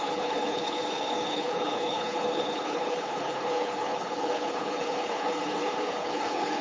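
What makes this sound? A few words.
milling machine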